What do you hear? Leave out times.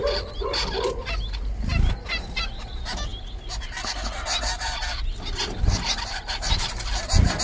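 Small aviary birds chirping and calling.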